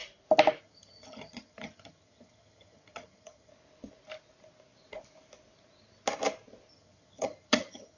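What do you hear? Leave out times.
A screwdriver clicking and scraping against the plastic shell of a wireless gamepad while a deep-set screw is worked out.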